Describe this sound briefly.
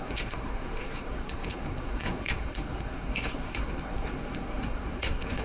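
Scattered small clicks and taps of fingers pressing and rocking DIP chips down into their sockets on an Apple II RAM expansion card.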